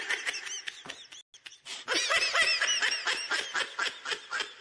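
High-pitched laughter: a rapid run of short 'ha-ha' syllables that breaks off briefly about one and a half seconds in, then a second, louder run of laughter.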